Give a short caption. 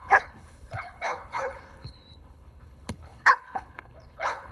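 Giant Schnauzer puppy barking in short, sharp bursts, several barks at a time with pauses between, as she is worked up with a rag tug in protection training.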